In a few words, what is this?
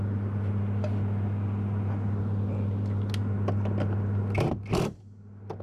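screwdriver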